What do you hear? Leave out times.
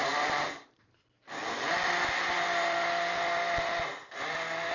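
Electric countertop blender running and mixing a thick, creamy liquid, switched on and off several times.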